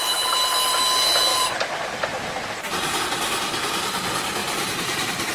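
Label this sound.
steam locomotive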